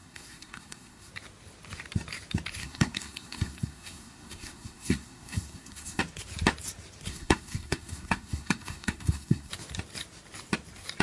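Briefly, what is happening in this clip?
A blue plastic threaded tensioner turned by hand: the knurled nut is screwed along the threaded shaft, making faint, irregular plastic clicks and rubbing.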